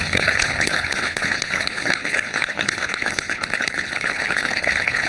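A crowd applauding, with a number of single sharp claps standing out above the rest.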